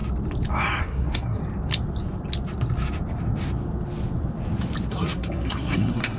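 A man eating: chewing, with scattered small clicks of wooden chopsticks against a plastic instant-rice tray, and a brief rustle about half a second in.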